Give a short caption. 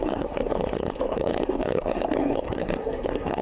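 Rattling and clattering from something loose in a handlebar-mounted GoPro Hero3 housing as a mountain bike rides over rough ground, which the rider thinks is a loose part in the camera housing.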